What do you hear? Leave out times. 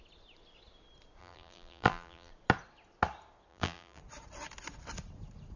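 Wood being chopped with a bladed hand tool.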